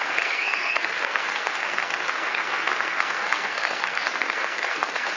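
Audience applauding: dense, steady clapping that dies down near the end.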